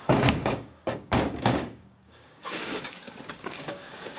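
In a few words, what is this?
wrench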